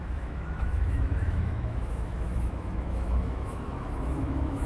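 City street traffic: a steady low rumble of passing vehicles, growing louder about half a second in and easing off again toward the end.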